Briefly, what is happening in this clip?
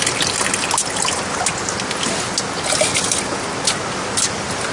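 Water trickling and dribbling from handfuls of soaked rice squeezed by hand into a metal pan of milky rinse water, with many small splashes and drips.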